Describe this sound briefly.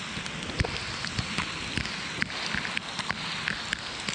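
Heavy rain falling on a paved street: a steady hiss with many sharp ticks of close drops throughout.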